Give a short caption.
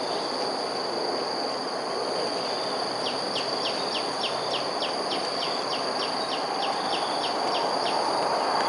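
Insects calling.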